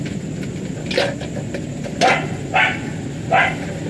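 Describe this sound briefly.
A dog barking repeatedly, single short barks at irregular intervals. Four short high beeps from a LiPo balance charger come in among them as its buttons are pressed.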